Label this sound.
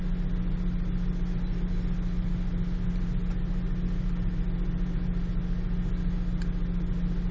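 hum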